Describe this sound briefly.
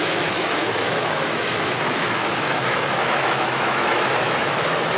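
A field of GM crate late model dirt-track race cars at speed, their V8 engines running hard together in a steady, loud drone.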